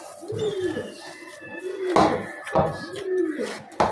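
A pigeon cooing in a steady series of low notes, each rising and falling, with three sharp knocks from hands working a potato mixture in a bowl about two, three and four seconds in.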